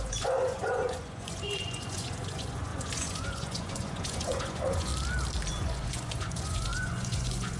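Water from a garden hose splashing and dripping off a dog's wet coat onto concrete: a scatter of small splashes and drips.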